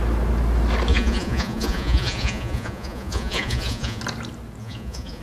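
Water splashing and dripping in a plastic basin as hands rub shampoo into a wet kitten's fur, with irregular small splashes and squelches that thin out near the end.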